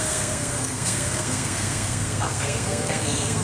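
A loud, steady low rumble of background noise with faint indistinct talk over it. The rumble grows a little stronger in the second half.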